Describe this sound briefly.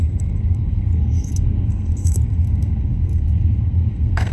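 Handling noise from a hard plastic crankbait with treble hooks and its plastic package: scattered light clicks and rustles over a steady low hum.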